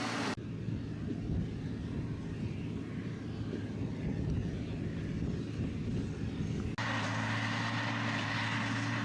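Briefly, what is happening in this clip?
New Holland TM165 tractor's six-cylinder diesel running steadily under load as it pulls a New Holland BigBaler 1290 big square baler through wheat straw, with the baler's machinery working along. The sound shifts abruptly a few times, and there is a rumblier stretch with some irregular knocks in the later part.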